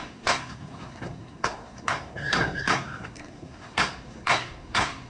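Mallet striking a steel chisel as it cuts into a wooden elephant carving held in a vise. About eight sharp knocks, mostly in pairs about half a second apart.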